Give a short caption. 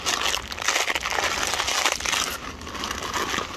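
Stainless-steel Opinel knife slicing spring onion and fresh chilli on a small wooden chopping board: a dense, irregular run of crisp cuts and taps against the board.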